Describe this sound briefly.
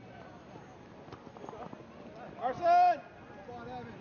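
Players and spectators shouting across a soccer field.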